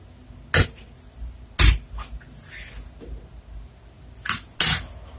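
Poker chips clicking as a stack is picked up and set down on the table: four sharp clicks, the loudest near the end.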